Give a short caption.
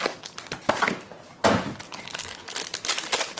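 Foil wrapper of a trading card pack crinkling and tearing as it is pulled from its box and ripped open by hand.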